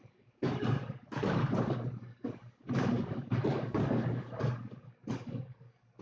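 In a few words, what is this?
punching bag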